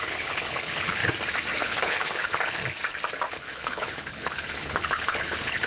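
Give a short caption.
Two whole barramundi sizzling as they shallow-fry in hot oil.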